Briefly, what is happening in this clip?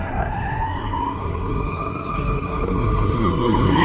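An emergency vehicle's siren wailing.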